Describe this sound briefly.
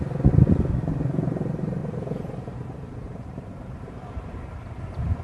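Wind rumbling on the microphone.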